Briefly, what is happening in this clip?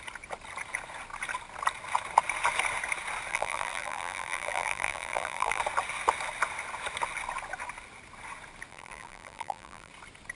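Kayak paddling on calm water: the paddle blades dipping in with small splashes and water trickling and dripping off them.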